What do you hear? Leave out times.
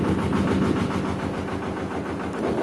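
Narrowboat's diesel engine running steadily under way, a rapid regular beat.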